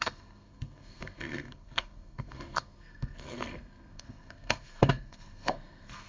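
Stampin' Seal adhesive tape runner run along the back of a card panel, with short rasps and a scatter of light, irregular clicks and taps of card and plastic on the desk; the sharpest clicks come about three-quarters of the way through.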